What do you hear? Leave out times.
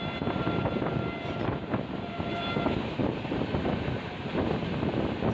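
Rumble and clickety-clack of a moving Indian passenger train, heard through an open coach window, with a freight train of tank wagons running close alongside on the next track. A train horn sounds several times.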